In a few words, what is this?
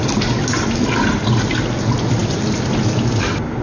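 water tap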